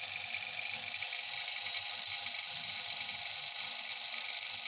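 Electric refrigeration vacuum pump running steadily, a constant machine whine with a fine rapid flutter underneath, as it pulls an air conditioner's lines and compressor down to vacuum near the end of evacuation before recharging with refrigerant.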